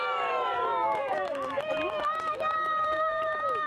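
Spectators and players shouting and cheering over a goal, several voices overlapping, with one long held shout in the second half.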